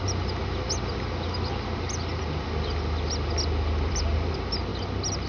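Nestlings in the nest cheeping in short, high-pitched peeps, about two or three a second, over a low steady rumble.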